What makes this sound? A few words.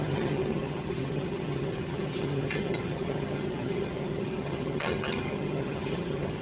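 spoon and pan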